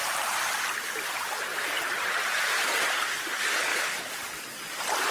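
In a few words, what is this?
waves, wind chimes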